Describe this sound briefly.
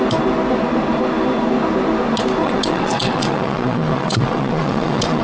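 Computer mouse clicks.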